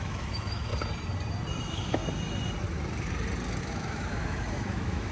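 Steady rumble of street traffic, with a few faint clicks and clatters.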